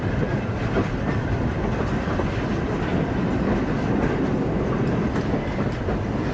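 A train running past: a steady, even noise of rolling wheels and rail traffic.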